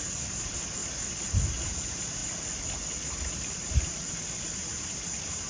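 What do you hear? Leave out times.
Steady night chorus of crickets, a constant high shrill hiss.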